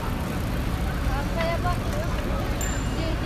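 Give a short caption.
Outdoor road noise: a steady low rumble of traffic and wind.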